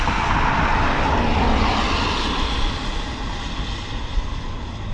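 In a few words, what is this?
electric train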